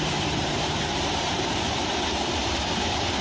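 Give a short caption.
Mountain stream running steadily over granite rocks, a small cascade spilling into a pool: an even rushing of water.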